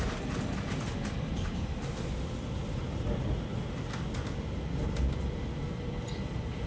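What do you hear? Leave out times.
Stockholm metro train heard from inside the carriage as it slows into a station.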